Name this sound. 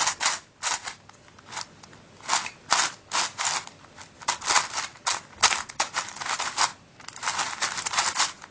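puzzle cube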